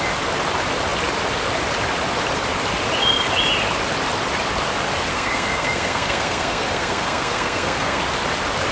種瓜路桃米里, Puli Township - Streams and birds sound
Streams and birds sound, Faced farmland
Zoom H2n MS+XY
Puli Township, Nantou County, Taiwan, 28 April